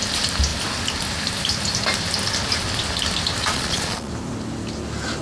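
Cubes of tofu frying in hot oil in a wok, sizzling with many small pops and crackles. The sizzle drops away sharply a little after three and a half seconds in, leaving a quieter low background.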